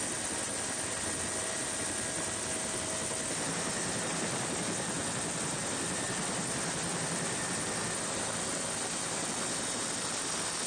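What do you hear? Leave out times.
Helicopter running steadily, heard from inside the cabin: an even rotor and engine noise with a constant high whine.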